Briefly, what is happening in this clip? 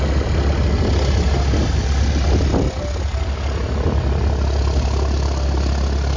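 Light single-engine propeller airplane taxiing, its piston engine running steadily under a strong low rumble.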